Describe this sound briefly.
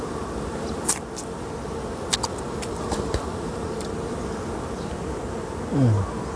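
Honeybees buzzing steadily around the comb, with scattered sharp clicks throughout.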